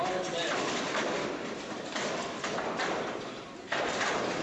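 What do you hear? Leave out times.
Repeated thuds and slams of wrestlers' bodies hitting the ring canvas, with people's voices talking and calling out over them, on a rough handheld-camcorder recording.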